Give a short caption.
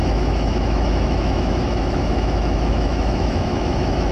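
A 205-ton mining haul truck and an electric rope shovel running together while the shovel loads the truck with coal. Steady, unbroken machinery noise with a deep rumble and faint steady high tones over it.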